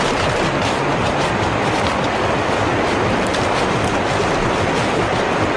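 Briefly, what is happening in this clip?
Leaf thatch rustling and crackling as it is handled.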